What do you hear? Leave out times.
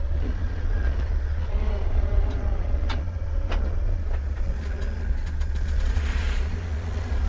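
Off-road vehicle crawling slowly over slickrock: a steady low engine rumble, with a few sharp knocks and clicks.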